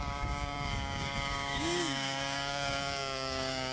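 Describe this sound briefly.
Zenoah G26 two-stroke gas engine of a large RC Cessna 182 model running in flight with its propeller. The engine note grows louder.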